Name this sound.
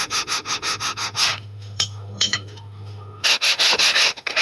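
sandpaper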